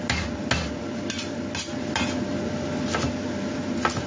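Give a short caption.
A cleaver chopping garlic cloves on a wooden cutting board.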